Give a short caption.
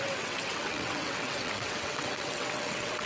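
Steady, even rushing of the swollen Bermejo River in flood, fast brown water carrying debris, with a faint, steady siren or alarm tone under it.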